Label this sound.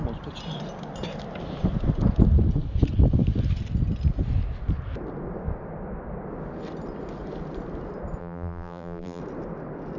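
wind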